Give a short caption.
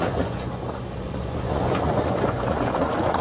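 JCB 3DX backhoe loader's diesel engine working under load as the front loader bucket is driven into a heap of stones, the stones grinding, scraping and knocking against each other and the steel bucket. The engine revs up as the bucket pushes in, and the crunching of rock comes in repeated surges.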